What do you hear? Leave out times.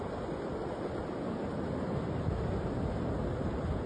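Ocean surf breaking on a beach, a steady wash of wave noise, with wind buffeting the microphone in low rumbles.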